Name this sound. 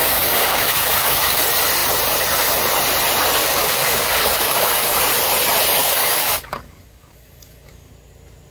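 pressure washer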